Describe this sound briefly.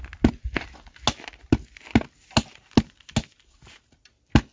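Machete hacking the fibrous husk off a coconut on a rock.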